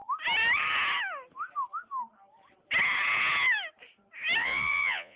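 A baby screaming in three loud, high-pitched shrieks, each about a second long, with short quick whistled notes in between.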